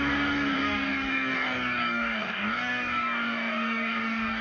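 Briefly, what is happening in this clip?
Sport motorcycle engine at speed on track, its pitch climbing under acceleration and falling back.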